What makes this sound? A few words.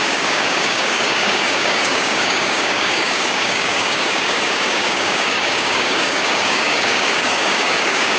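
rain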